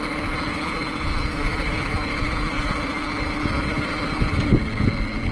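Axial Capra RC rock crawler crawling over rock: a steady whine from its Hobbywing Axe 540 motor and geared drivetrain, over a rough rumble of tyres on the rock, with a few knocks about four and a half seconds in.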